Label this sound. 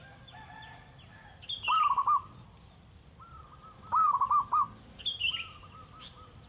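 zebra dove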